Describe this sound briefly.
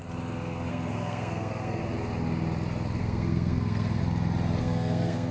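Husqvarna TC238T ride-on lawn tractor engine running steadily while mowing grass. It gets louder as the tractor passes close by.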